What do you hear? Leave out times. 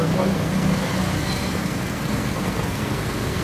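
Road traffic noise in slow, congested city traffic: motorcycle and car engines running at low speed.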